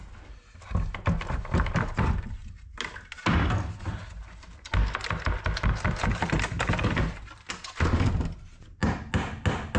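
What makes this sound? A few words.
wooden boards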